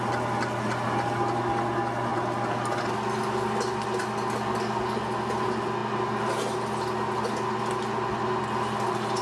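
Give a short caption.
Large commercial electric meat grinder running steadily, grinding deer meat, with an even motor hum.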